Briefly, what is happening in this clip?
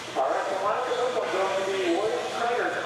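Indistinct voices of several people talking in a large room.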